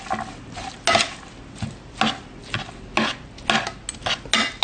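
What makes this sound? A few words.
salad tossing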